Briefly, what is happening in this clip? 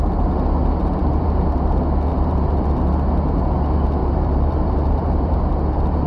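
Vertical wind tunnel running at flying speed: a steady roar of rushing air with a low hum from its fans.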